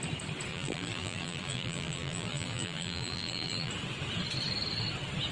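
Outdoor evening ambience: high insect trills that start and stop three times, and a rapid faint ticking, over a steady low rumble. The sound cuts out briefly near the end.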